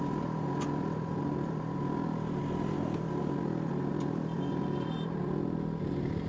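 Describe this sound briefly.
Steady machine drone from tyre-shop equipment, running unchanged throughout.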